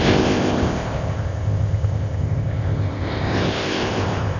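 Small waves breaking and washing up a sandy beach, swelling twice: just after the start and again near the end. Underneath runs a steady low rumble of wind on the microphone.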